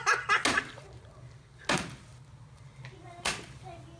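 Three heavy blade blows chopping through a pig carcass's backbone, about a second and a half apart, each a sharp smack into meat and bone.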